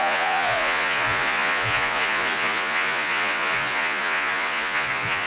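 A large audience applauding, the clapping slowly dying down.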